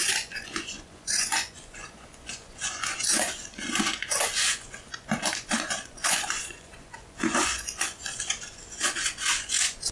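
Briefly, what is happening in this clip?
Scissors snipping through the nonwoven fabric and absorbent pad of a disposable incontinence pant.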